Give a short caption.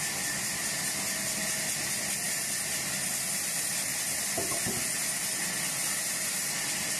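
Sawmill band saw running steadily with a constant high hiss while a log is pushed through its blade.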